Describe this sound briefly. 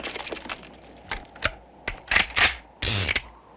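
Guns being reloaded: a run of sharp metallic clicks and clacks from cartridges and actions.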